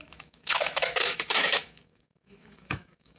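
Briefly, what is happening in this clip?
Clear adhesive tape being pulled off its roll, a ripping screech in two pulls.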